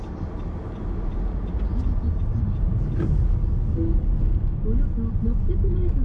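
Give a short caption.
Road noise of a car driving slowly through city streets, heard from inside: a steady low rumble from the engine and tyres, with faint voices in the background.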